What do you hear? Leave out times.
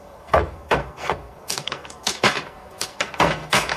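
River rocks clattering.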